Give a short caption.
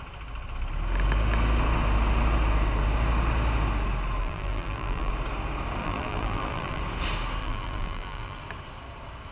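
Motorcycle on the road.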